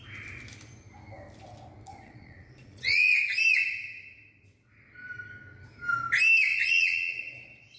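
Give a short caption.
Black-capped lory giving loud whistled calls.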